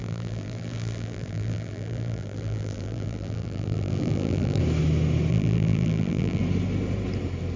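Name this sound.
vehicle engine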